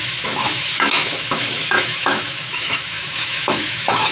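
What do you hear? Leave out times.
Mushrooms and cherry tomatoes sizzling in a stainless steel wok while a metal spatula stirs them.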